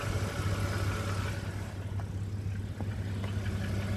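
BMW N52 inline-six idling steadily, with a tick from the top of the engine that sounds like a rod knock; the owner puts it down to the common N52 top-end tick from the hydraulic lifters, not rod knock.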